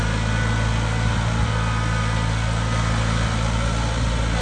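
Compact utility tractor's engine running at a steady, low speed as the tractor drives slowly across grass, an even hum with no change in pitch.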